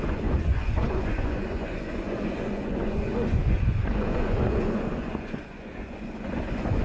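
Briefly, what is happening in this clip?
Mountain bike riding fast down a dirt trail: tyres rumbling over packed dirt and the bike rattling over the bumps.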